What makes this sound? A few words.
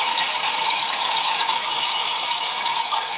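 bandsaw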